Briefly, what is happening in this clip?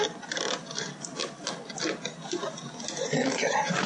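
Plastic interior door handle assembly of a 1999 Toyota Sienna being pressed and worked into the door panel by hand: irregular plastic clicks and taps.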